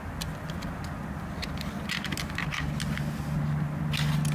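Light clicks and taps of plastic power-bank cases being handled and set down on a table: a few scattered clicks, a quick cluster about one and a half to two and a half seconds in, and one more near the end, over a steady low hum.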